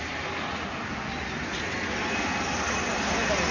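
Road traffic passing on a wide multi-lane road: a steady rush of car and tyre noise that grows gradually louder as vehicles approach.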